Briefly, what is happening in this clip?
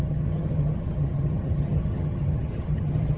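Freight cars of a CSX mixed freight train rolling steadily past a grade crossing: a continuous low rumble of steel wheels on rail, heard from inside a stopped car.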